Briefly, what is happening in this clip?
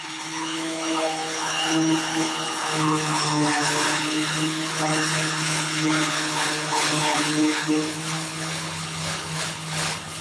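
Random orbital sander spinning up.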